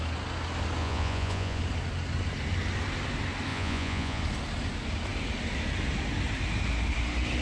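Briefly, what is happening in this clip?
Outdoor park ambience heard while walking: a steady low rumble with a faint high hiss above it.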